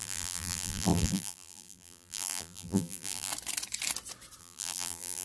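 Foil trading-card pack wrapper crinkling and being torn open by hand, in three short bursts of crackly rustling and tearing.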